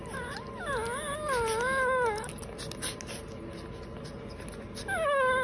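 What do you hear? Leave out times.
Newborn American Bully puppies whimpering.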